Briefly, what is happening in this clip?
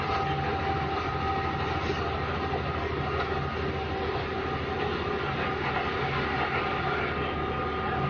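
KiHa 11 diesel railcar under way, its Cummins engine running steadily under wheel and rail noise.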